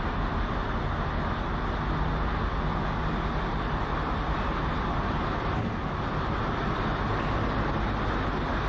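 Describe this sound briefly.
Kominato Railway KiHa 200-series diesel railcar pulling away from the platform, its diesel engine growling and growing louder as it accelerates.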